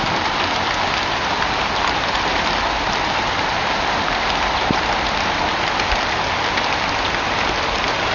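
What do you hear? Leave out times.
Steady rain falling.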